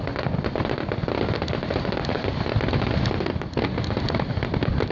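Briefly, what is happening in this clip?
Aerial fireworks display.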